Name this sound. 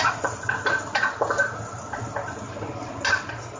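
frying pan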